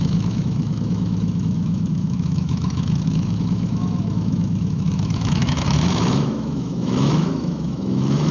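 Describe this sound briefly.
Car on the move: a steady engine and road drone.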